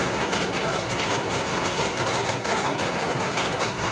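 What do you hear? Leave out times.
Steady rain falling on a terrace garden of potted plants: an even hiss with many small drop ticks.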